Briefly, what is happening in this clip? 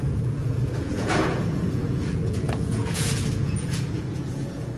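Restaurant kitchen noise.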